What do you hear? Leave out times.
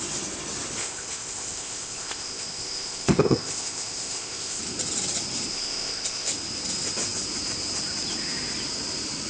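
Garden sprinklers spraying water: a steady high hiss that flutters as the spray moves.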